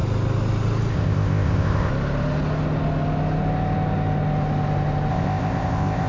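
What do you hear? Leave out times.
Snowmobile engine running under way over snow.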